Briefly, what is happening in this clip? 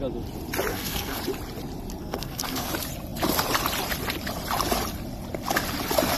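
Fish thrashing in a cast net being drawn in through shallow water, with irregular splashing and sloshing.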